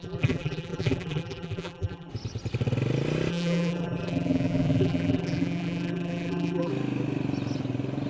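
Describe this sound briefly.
Small motorcycle engine running with a fast, uneven putter.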